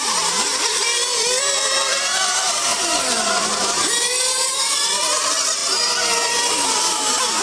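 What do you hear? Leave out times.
Several radio-controlled model race cars lapping together. Their small engines make a high whine that rises and falls in pitch over and over, several pitches overlapping at once.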